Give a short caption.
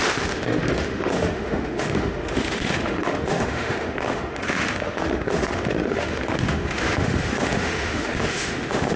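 Aerial fireworks going off continuously: a dense, unbroken run of pops and crackles.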